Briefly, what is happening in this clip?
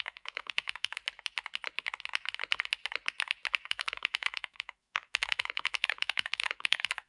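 Fast continuous typing on lubed and filmed Tecsee Blue Balloon mechanical switches in a Mr. Suit 80 keyboard with a PC plate, full foam and GMK keycaps: a dense stream of keystroke clacks. The stream breaks off briefly a few times.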